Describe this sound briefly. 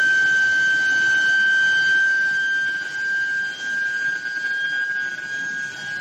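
Medium-frequency induction billet heater giving a steady high-pitched electrical whine that creeps slightly up in pitch, over the running noise of the heating line's roller drives.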